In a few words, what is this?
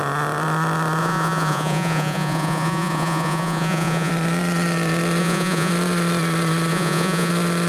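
nitro engine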